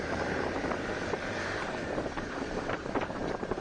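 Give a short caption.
Hero Xpulse 200 motorcycle's single-cylinder engine running under way, heard from the rider's seat with wind and road noise.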